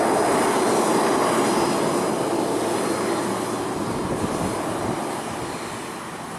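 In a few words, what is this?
jet engine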